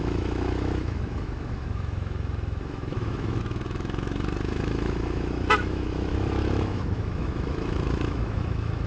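Royal Enfield Scram 411's single-cylinder engine running steadily under way, with one short beep of a newly fitted PIAA OTO Style dual horn about six seconds in.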